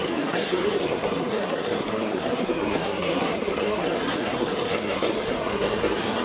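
New York City elevated subway train running along its track, heard from inside the moving car: a steady rumble of wheels on rails.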